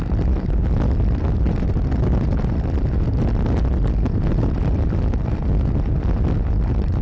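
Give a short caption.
Wind buffeting the microphone of a camera on a moving recumbent bicycle, a loud steady low rumble mixed with road noise.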